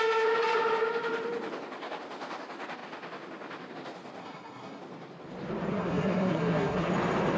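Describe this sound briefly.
Steam whistle of the Baureihe 52 steam locomotive 52 6106.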